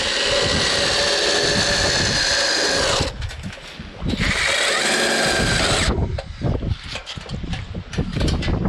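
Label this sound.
cordless drill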